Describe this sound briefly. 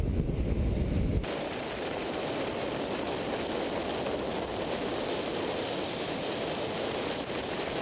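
Wind rushing over the microphone of a camera carried at speed down a hill, with inline skate wheels rumbling on asphalt.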